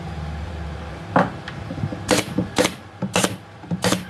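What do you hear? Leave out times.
A series of sharp knocks.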